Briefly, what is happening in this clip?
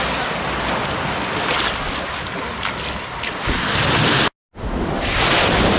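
Small waves washing onto a sandy beach, with wind buffeting the microphone in a low rumble.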